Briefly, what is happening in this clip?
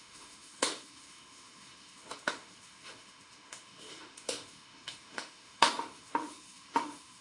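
Pork and onions frying in a steel wok, with a metal ladle clinking and scraping against the pan in a series of sharp clanks.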